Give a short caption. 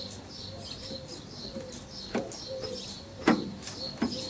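Birds chirping steadily in the background.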